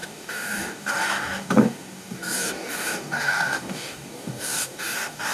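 Dry-erase marker rubbing across a small whiteboard as triangles are drawn: faint short strokes, about three to each triangle, with a soft thump about halfway through.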